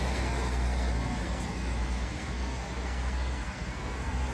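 Road traffic on a wet town street: a steady hiss of tyres on wet pavement over a constant low rumble, loudest about a second in.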